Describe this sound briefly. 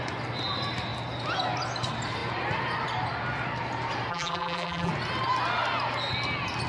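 Indoor volleyball rally: several sharp smacks of the ball being passed and hit, with short squeaks of players' shoes on the sport court, over a steady hubbub of voices and a low hum in a large hall.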